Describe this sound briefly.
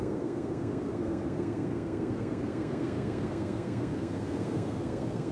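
Steady rushing noise of heavy ocean surf breaking on a rocky beach, mixed with wind, even and unbroken throughout.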